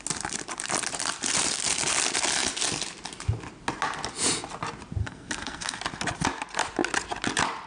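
Clear plastic packaging bag crinkling and tearing as a boxed replacement battery is pulled out of it, followed by a run of sharper crackles and taps as the box is handled.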